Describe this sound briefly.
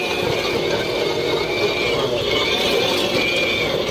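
Corded electric rototiller running under load, its tines churning dry soil. The motor's high whine dips and rises in pitch over and over through a steady mechanical clatter.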